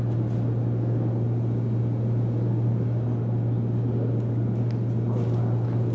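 A steady low hum, with faint rustling over it as an evergreen garland is handled.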